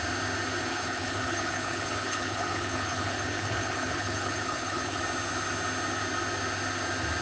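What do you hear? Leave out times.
Steady even hiss with a low hum and a few faint steady tones above it, with no change and no distinct strokes or knocks.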